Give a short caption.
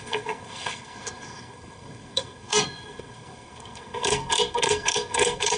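Hunter Dimensions ceiling fan running faintly.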